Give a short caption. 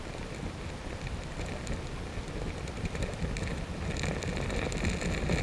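Underwater sound of a gravel-bed river.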